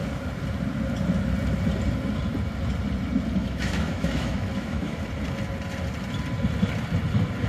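Distant Tatra T4D tram train rolling into its depot: a steady low rumble with a faint thin whine over it.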